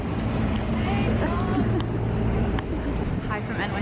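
City street traffic: a steady low engine rumble from passing vehicles and buses, with indistinct chatter of passers-by and a few brief clicks.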